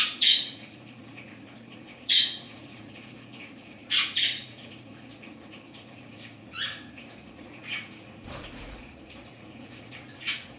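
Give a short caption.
Water trickling and splashing steadily from a pumped shower arch into a budgerigar bathing tub, over the steady low hum of its small pump.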